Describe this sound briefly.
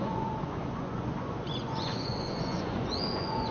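Birds calling.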